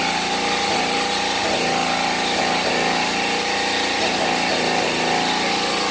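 A small engine or motor running steadily, a continuous droning hum under a hiss.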